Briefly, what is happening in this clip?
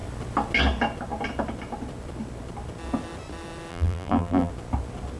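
Channel-lock pliers clicking and scraping on a faucet supply-line nut as it is tightened and the jaws are repositioned.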